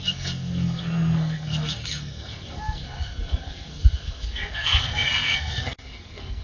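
Outdoor ambience with birds calling, and one louder call lasting about a second around four and a half seconds in. The background drops suddenly at a cut about five and a half seconds in.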